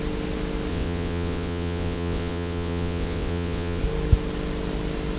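Steady hiss with a low electrical hum under it, the recording's own background noise with no other sound; one short click a little past the middle.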